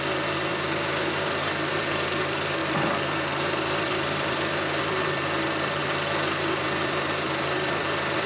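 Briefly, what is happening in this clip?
Film projector running: a steady mechanical whirr and hum from its motor and film transport.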